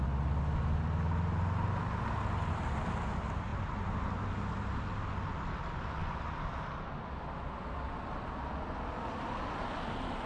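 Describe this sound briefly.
Road traffic passing, heard while cycling alongside the road: a steady rumble of tyres and engines.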